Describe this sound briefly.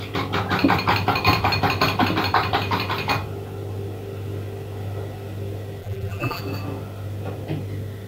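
Beaten eggs being whisked in a ceramic bowl, the whisk clicking rapidly and evenly against the bowl's side.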